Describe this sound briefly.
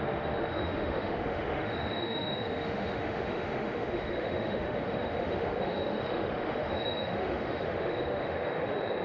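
Jet airliner engines running with a loud, constant rushing noise that neither builds nor fades, with a thin steady high tone over it.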